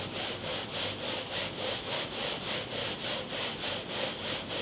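Disposable shoe covers, one plastic (CPE) and one polypropylene, being scuffed back and forth on carpet tile in a quick, even rhythm of rubbing strokes: an accelerated wear test of the covers.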